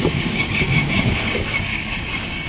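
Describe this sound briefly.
Battery-powered TrackMaster toy train engines running along plastic track, their small motors and gears whirring steadily.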